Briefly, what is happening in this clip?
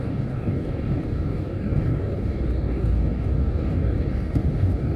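Car cabin noise while driving slowly: a steady low rumble of engine and tyres rolling over brick paving.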